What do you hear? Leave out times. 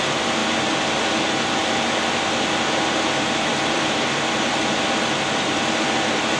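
Electric radiator cooling fan running at full speed over the 2015 Chevy Cruze's 1.4-litre turbo four-cylinder idling smoothly: a steady, even noise with several faint steady hums. The fan is maxed out because the mass airflow sensor is unplugged and the engine computer has set codes.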